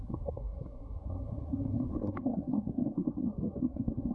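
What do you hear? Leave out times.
A swimmer blowing bubbles underwater while exhaling.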